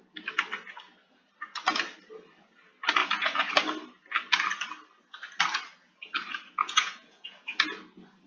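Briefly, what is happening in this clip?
Typing on a computer keyboard: quick runs of keystrokes in about eight short bursts with brief pauses between them.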